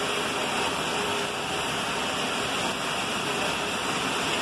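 Band saw running: a steady, even machine noise.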